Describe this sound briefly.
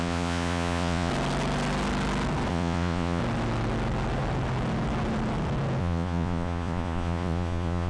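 Race car engine running hard at racing speed, heard loud from inside the car, with a steady engine note that shifts slightly as the car laps the track.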